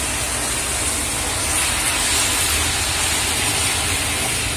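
Light, steady rain falling, heard as an even hiss with a low rumble under it.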